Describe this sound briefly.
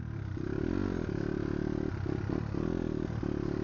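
Dirt bike engine running under way.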